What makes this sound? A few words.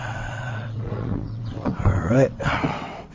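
oil filter cap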